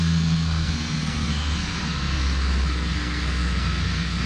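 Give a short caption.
Table saw running steadily with a loud motor hum and blade whine as it cuts a spline slot through a mitered walnut picture-frame corner held in a jig.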